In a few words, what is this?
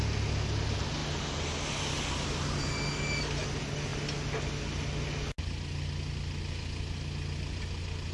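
truck engine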